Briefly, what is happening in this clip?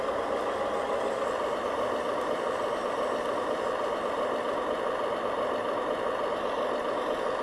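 Remote-control dump truck with a steady diesel-truck engine sound.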